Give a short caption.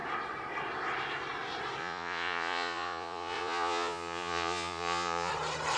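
Turbine jet engine of a radio-controlled F-4 Phantom model in flight, a steady rushing whine that swells and fades as the jet makes passes.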